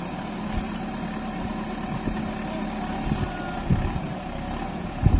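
Diesel engine of a JCB 3DX backhoe loader running steadily while it works its backhoe arm, with a few low thumps, the loudest about four and a half seconds in.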